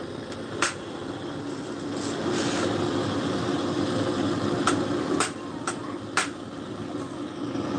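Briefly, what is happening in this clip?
Steady mechanical drone.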